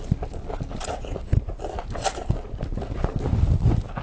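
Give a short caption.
Slurping noodle soup and chewing, with short wet smacks and small clicks and a few brief slurps.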